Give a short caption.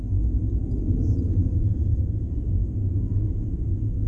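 Steady low rumble of a car driving, heard from inside the cabin.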